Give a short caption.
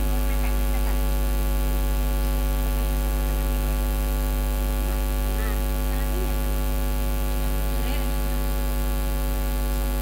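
Steady electrical mains hum with many overtones.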